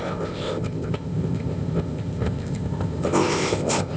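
A person eating: chewing, small clicks of a fork against a ceramic plate, and a louder bit of scraping or biting about two and a half to three and a half seconds in as the fork goes to the mouth. A faint steady hum runs underneath.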